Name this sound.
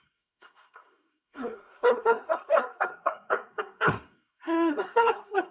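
laughter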